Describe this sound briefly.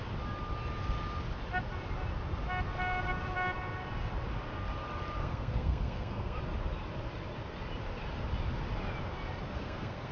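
Low rumble of passing boat engines with wind buffeting the microphone.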